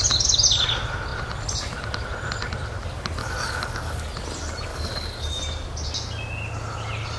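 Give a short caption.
Small songbirds chirping and calling repeatedly.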